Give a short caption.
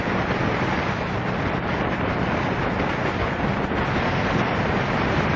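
Wind buffeting the microphone of a moving motorcycle.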